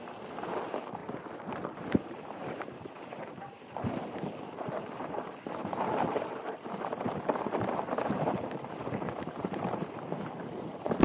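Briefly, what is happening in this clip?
Downhill mountain bike riding fast over a dirt and rocky trail, picked up by a helmet-mounted camera: a continuous rough rumble of tyres on dirt with frequent sharp knocks and rattles from the bike over stones and roots.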